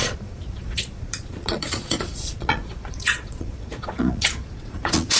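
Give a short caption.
Metal chopsticks tapping and scraping on a foil-lined tray while picking up small bits of noodles, with close-up chewing.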